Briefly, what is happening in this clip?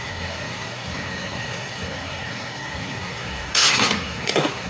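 Steady fan hum of a countertop indoor grill running on its grill setting. Over it come a few short clatters and scrapes of a spoon against a pan as rice is stirred.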